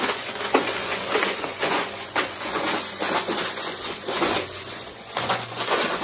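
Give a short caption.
Upright bagless vacuum cleaner running on carpet with a steady motor hum.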